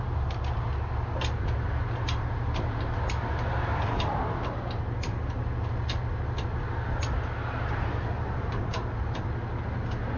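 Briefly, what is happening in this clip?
Ratchet strap being cranked tight around an axle on a tow truck's wheel-lift.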